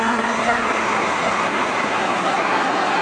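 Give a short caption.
Large wheel loader's diesel engine running under load, with a wandering hydraulic whine, as it lifts a full bucket of coal.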